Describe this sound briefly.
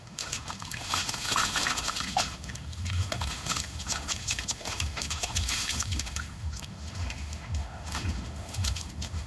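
Muddy water sloshing and splashing in a shallow puddle as hands grope through it and caught fish thrash.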